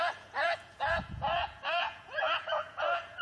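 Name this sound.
hound pack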